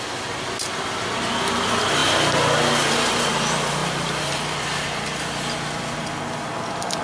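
A sharp click about half a second in, with a few small clicks near the end, as steel pliers and a plastic bulb socket are handled. Under them a vehicle passes by, its noise swelling and then fading.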